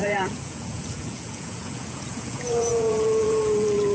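Two drawn-out, howl-like calls: a short one at the start, then a longer steady one that falls slightly in pitch, held for about a second and a half near the end.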